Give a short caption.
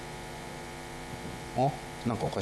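Steady electrical mains hum with a ladder of overtones, coming through the microphone and PA system.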